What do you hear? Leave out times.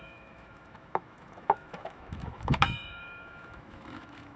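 A few sharp knocks and taps, several of them ringing on briefly with a metallic tone, as the stainless steel helm wheel is bumped during handling.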